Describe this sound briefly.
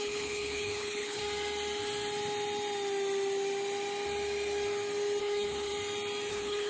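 Krisbow portable car vacuum cleaner running steadily, its small motor giving a constant high whine as the nozzle sucks up dust from the floor carpet.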